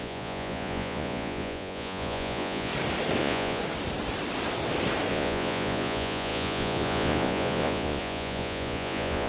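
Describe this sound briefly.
Ocean surf washing onto a beach, with wind buffeting the microphone.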